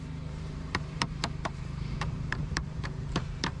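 White rubber mallet tapping lead chimney flashing, a quick run of light knocks about three to four a second starting about a second in, closing the fold tight against the brick. A steady low hum runs underneath.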